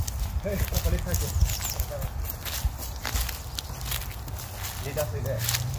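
Footsteps on dry leaf litter on a woodland floor, irregular crunches and rustles of walking, over a steady low rumble.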